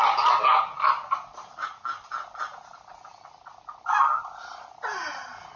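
Two men laughing hard: a run of breathy ha-ha pulses, about three or four a second, trailing off and growing fainter, then a fresh burst of laughter near the end that slides down in pitch.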